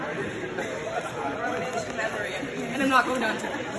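Indistinct chatter of several voices in a large, echoing hall, with no clear words.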